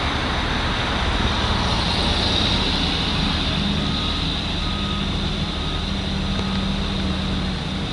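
Fire engine's diesel engine running as it prepares to reverse, with its backup alarm giving four short, faint beeps a little under a second apart in the middle. Passing cars add a swell of traffic noise early on.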